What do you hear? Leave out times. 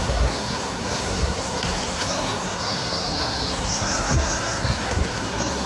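Small birds calling faintly, a few short chirps and a quick run of notes, over a steady background hiss.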